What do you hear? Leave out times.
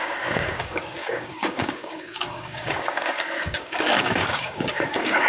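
Kittens batting and pouncing at toys dangling from a scratching post.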